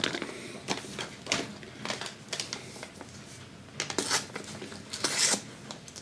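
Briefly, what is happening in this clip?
A paper seed packet being handled and worked open by hand: irregular rustling and crinkling.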